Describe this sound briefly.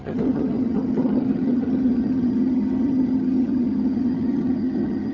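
Wood-router spindle on a homemade gantry CNC router cutting a template out of OSB sheet: a steady high-speed whine with cutting noise.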